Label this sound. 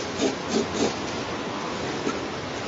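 pencil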